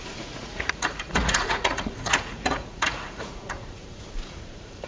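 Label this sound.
human voice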